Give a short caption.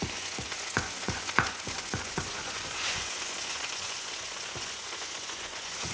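Veal medallions in a mushroom and onion sauce sizzling in a frying pan, stirred with a wooden spoon that scrapes and knocks against the pan.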